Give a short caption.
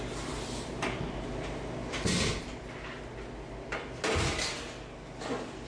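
Sheet-steel store shelf knocking and clanking against its slotted metal upright as it is fitted.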